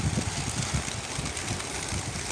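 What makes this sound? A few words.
pigeon flock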